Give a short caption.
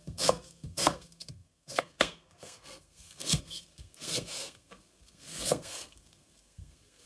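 Kitchen knife chopping a tomato on a wooden cutting board.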